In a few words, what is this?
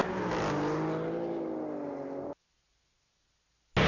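car engine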